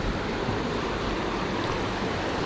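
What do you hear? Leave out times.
Mountain river rapids rushing steadily into a rock-walled pool.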